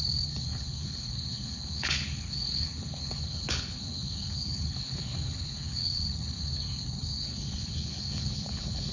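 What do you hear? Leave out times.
Insects calling steadily in the marsh: a high, even chirping that pulses over and over, over a low rumble. A few sharp clicks stand out.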